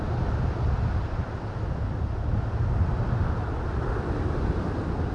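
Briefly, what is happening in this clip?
Ocean surf washing onto rocks, steady and continuous, with wind buffeting the microphone.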